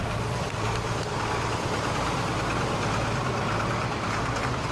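Pulling tractor's engine running steadily at low revs as the tractor drives slowly along the track.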